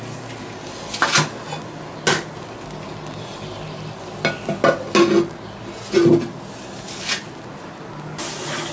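A ceramic bowl being handled and covered on a worktop makes a string of knocks and clinks, about eight in all, loudest around the middle. From about eight seconds in, a hand wipes the floured table with a steady rubbing hiss.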